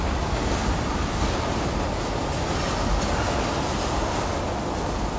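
A train of railroad tank cars rolling past, with a steady noise of steel wheels running on the rails.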